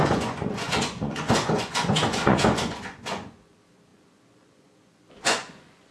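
Rapid, loud pounding on a wooden interior door for about four seconds, then a single click of the doorknob latch about five and a half seconds in as the door opens.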